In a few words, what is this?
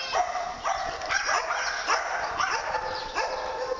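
dog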